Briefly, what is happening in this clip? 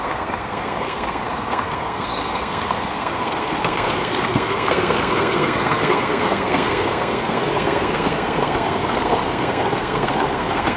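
O gauge model trains running on garden-railway track.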